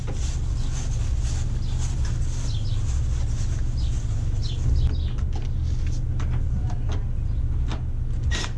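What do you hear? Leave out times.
Metal clinks and knocks as a new upper control arm is worked up into its mounts.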